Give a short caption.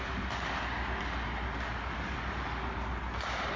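Ice hockey drill sounds: skates scraping on the ice under steady rink noise.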